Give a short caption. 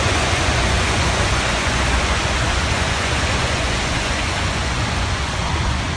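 Steady rushing outdoor noise with a low, unsteady rumble, broken by a few brief knocks.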